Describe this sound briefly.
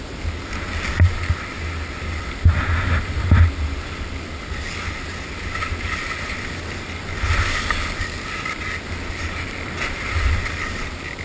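Skis sliding and swishing over snow on a steep descent, the hiss swelling with each turn, over a low rumble of wind on the microphone. A few sharp knocks cut through.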